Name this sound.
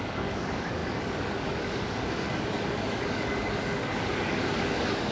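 traffic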